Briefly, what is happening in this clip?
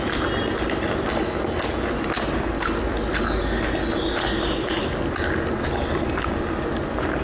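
Close-up chewing and lip-smacking of a person eating mutton curry and rice with her fingers, with many sharp wet mouth clicks at irregular intervals.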